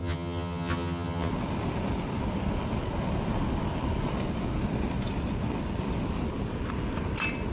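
Camping stove heating a pot of water in the wind: a steady rushing, with a sharp click just after the start, a few fainter clicks, and a short metal clink about seven seconds in.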